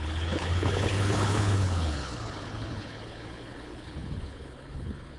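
A pair of ST40 diesel locomotives hauling a freight train, their engines running with a deep drone that drops back a little under two and a half seconds in. A rush of running noise swells and then fades around it.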